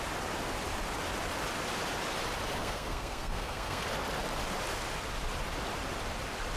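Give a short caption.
Small ocean waves breaking and washing up a sandy shore.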